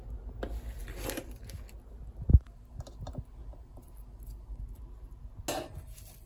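Kitchen food-prep sounds with raw onion: scattered light knife taps on a cutting board, one heavy thud about two seconds in, and a short brushing rustle near the end as the chopped onion is pushed into a bowl of cut chives, over a low steady hum.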